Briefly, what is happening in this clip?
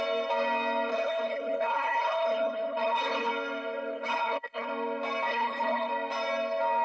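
Church bells ringing.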